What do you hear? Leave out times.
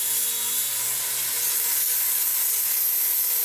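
Angle grinder fitted with a flap-wheel sanding disc grinding leftover burr off a steel exhaust muffler: a steady loud grinding hiss over the motor's whine, which sags and recovers several times as the disc is pressed into the metal.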